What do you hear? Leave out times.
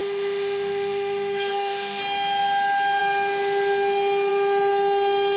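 OMNI 1325 CNC router's high-speed spindle running with a steady high whine while routing a wooden panel.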